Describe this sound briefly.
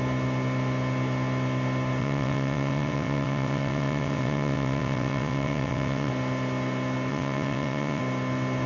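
Steady electrical mains hum, a buzz of several unchanging tones strongest low down, with faint hiss and no other sound.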